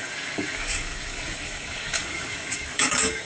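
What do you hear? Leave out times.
A metal spoon clinking and knocking against a metal kadai while stirring and adding food to curry gravy, over a faint sizzle.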